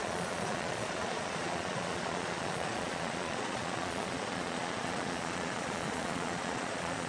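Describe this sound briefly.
Shallow rocky stream rushing over stones.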